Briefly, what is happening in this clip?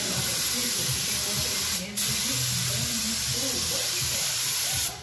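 Compressed-air gravity-feed paint spray gun hissing steadily as paint is sprayed onto a car body.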